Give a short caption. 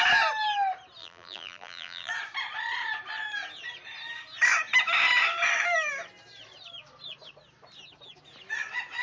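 Flock of young chickens calling and clucking.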